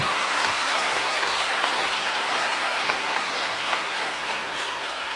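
Audience applauding: a steady patter of many hands clapping that holds, then begins to fade near the end.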